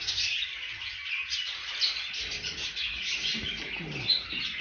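Pigeons in a loft: many high chirps and peeps without a break, and one low falling coo shortly before four seconds in.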